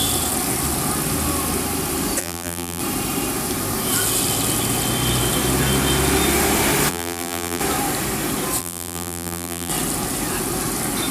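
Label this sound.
deep frying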